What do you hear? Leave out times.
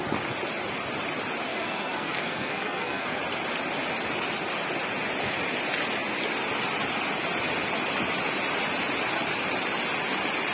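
Muddy flash-flood water surging down a wide gravel riverbed: a steady, loud rushing of churning water.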